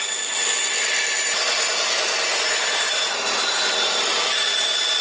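Delta benchtop bandsaw cutting steadily through plywood: the blade's cutting noise runs over a steady high whine from the saw.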